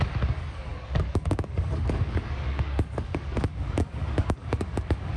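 Aerial fireworks shells bursting in a rapid barrage: many sharp, overlapping bangs over a continuous low rumble.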